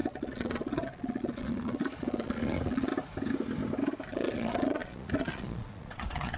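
Bull elephant seal calling: a deep, rapid train of pulses, engine-like, given in bouts of about a second with short breaks between them. This is the threat call that males use to assert dominance over rival males.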